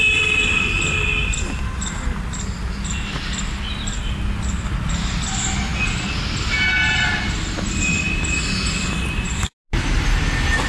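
Outdoor background noise: a steady low rumble with brief high chirps near the start and again about six and a half seconds in. The sound cuts out for a moment near the end.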